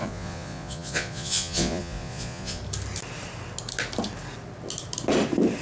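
A ratcheting hand crimping tool clicking and clacking in short clusters as it is worked and handled to crimp solderless spade terminals onto wires. The loudest clack comes about five and a half seconds in.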